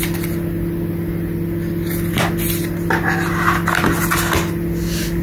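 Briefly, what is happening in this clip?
Handling noise of a cardboard phone box and its packaging.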